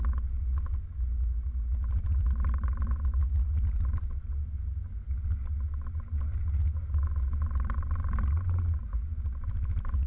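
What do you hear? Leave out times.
Toyota 4x4 driving slowly over a rough, muddy trail: a steady low engine and drivetrain rumble, heard muffled from a camera on the hood, with occasional knocks and rattles as it goes over bumps.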